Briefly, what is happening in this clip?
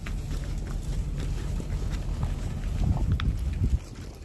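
Wind buffeting the microphone in a low rumble, with footsteps on gravel as a man walks.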